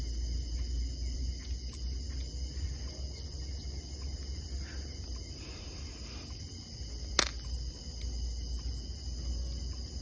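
Crickets chirping steadily in a night insect chorus over a low rumble, with one sharp click a little past the middle.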